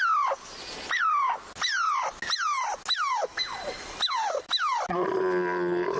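A squirrel calling in a rapid series of high calls, each sliding sharply down in pitch, about two a second. About four and a half seconds in it gives way to a dromedary camel's low, gurgling grunt.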